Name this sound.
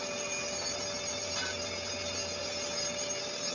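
welding arc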